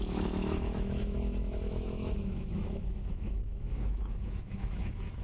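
Car engine and road noise heard from inside the cabin while driving: a steady low hum.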